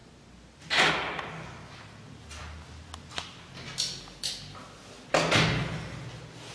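Two loud bangs, about four and a half seconds apart, each fading out with a short echo, with a few lighter knocks and clicks between them.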